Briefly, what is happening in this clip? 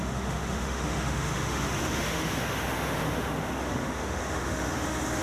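Convoy of heavy trucks driving past, their diesel engines running with a steady low drone.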